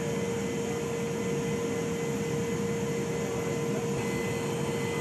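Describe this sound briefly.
Steady jet engine and air noise inside a C-17 transport's cargo hold.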